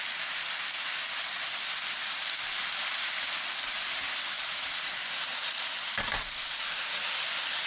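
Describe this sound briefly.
Lamb pieces and a soy sauce and sugar glaze sizzling steadily in a frying pan, with a few short sharp knocks now and then.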